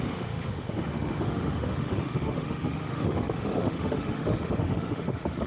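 Motorcycle engine running as the bike rides along, with wind buffeting the microphone in a steady, rough rumble.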